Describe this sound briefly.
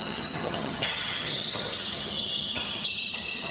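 Basketball being dribbled and bounced on a gym court, with players' voices echoing around a large hall.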